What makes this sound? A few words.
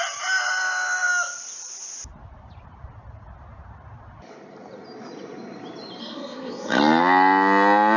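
cow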